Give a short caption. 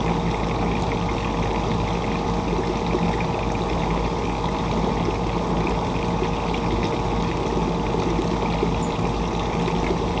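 A steady rushing noise with an even, constant hum under it, unchanging throughout.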